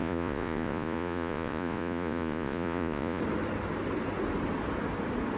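Cat wand toy jingling in quick, repeated clusters of high tinkles as it is shaken and batted, over a steady low hum.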